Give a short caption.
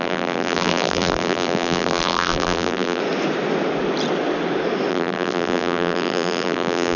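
Steady rushing of a trout stream's flowing water.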